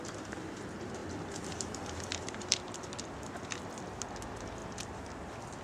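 Basset hound claws ticking lightly and irregularly on concrete paving over a steady outdoor hiss.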